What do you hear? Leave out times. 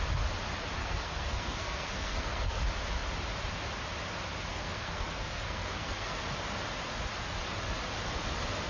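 A steady rushing noise, like wind and surf.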